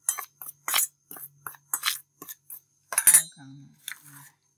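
Metal spoon clinking and scraping against a stainless steel bowl while stirring dry gram flour: a dozen or so irregular clinks, the loudest about three seconds in.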